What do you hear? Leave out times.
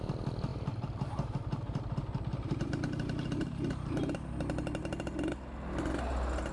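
Yamaha RX-King's two-stroke single-cylinder engine running under way.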